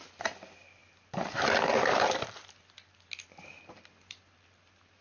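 Hands handling plastic parts and packaging: one burst of rustling and clattering about a second in, lasting just over a second, with a few light clicks around it.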